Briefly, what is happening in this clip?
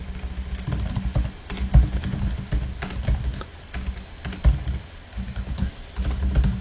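Typing on a computer keyboard: quick key clicks in uneven runs, broken by a few short pauses.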